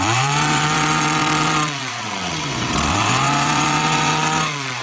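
32cc two-stroke engine of a Maruyama brush cutter revved twice to full throttle. Each time its pitch climbs quickly, holds steady for about two seconds, then drops back toward idle. This is a running test showing that the engine starts and pulls strongly.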